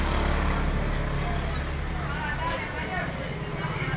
Zhōngzhèng Rd, Ruifang District, New Taipei City - Vegetable market